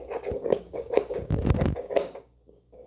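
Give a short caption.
Scissors cutting through net fabric laid over a taffeta skirt.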